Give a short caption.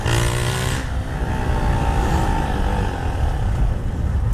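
Motorcycle engine heard from the rider's seat while riding, its pitch rising and falling again and again as the throttle is worked through the gears.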